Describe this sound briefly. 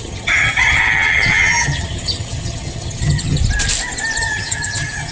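A rooster crowing.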